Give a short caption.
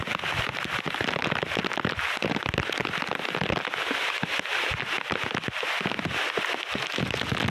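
Typhoon wind and heavy rain, the wind gusting through trees and crops and coming and going in uneven surges over a steady hiss of rain.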